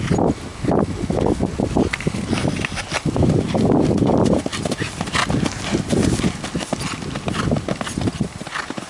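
Hoofbeats of a barefoot Appaloosa–Thoroughbred cross mare cantering under a rider on dry dirt ground: a steady run of quick, uneven thuds.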